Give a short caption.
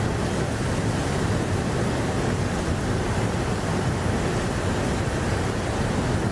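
Steady rain falling, a dense even hiss with no breaks or separate drops standing out.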